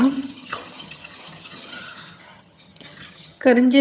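Wooden spatula stirring nigella (kalonji) seeds as they dry-roast in an iron kadai: a soft scraping and rustling of seeds against the pan, quieter than the speech around it, easing off briefly a little past the middle.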